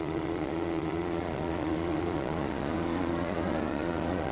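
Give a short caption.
Volvo wheeled excavator driving slowly.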